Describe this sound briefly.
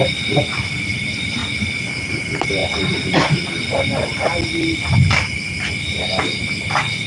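Insects calling: a steady high drone.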